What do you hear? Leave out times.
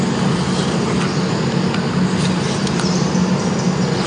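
Steady low outdoor background hum with a few faint, scattered ticks.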